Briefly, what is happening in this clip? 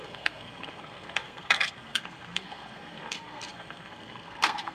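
Coconut milk bubbling and sizzling in a pan with crabs and squash: a steady hiss with scattered sharp pops.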